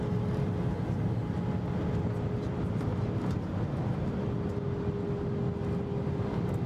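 Steady cabin noise of an Airbus A319 in flight, heard from a window seat beside the engine: a low, even drone of jet engines and airflow with a faint steady hum that grows a little stronger about halfway through.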